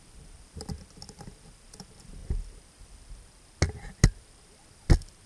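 Handling noise from fishing gear close to the camera: a few faint clicks, then three sharp knocks about a second apart.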